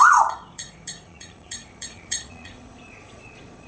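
African grey parrot whistling a siren-like swoop that rises and falls twice, then making a run of sharp clicks, about two or three a second, that stops near three seconds in.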